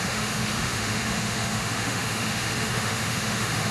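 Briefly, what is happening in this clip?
Seafood green onion pancake frying in oil on a griddle: a steady sizzle over a constant low hum.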